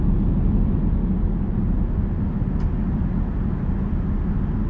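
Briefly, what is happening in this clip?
Steady cabin noise inside an Airbus A380 in flight: engine and airflow sound heard from an economy seat, strongest in the low range.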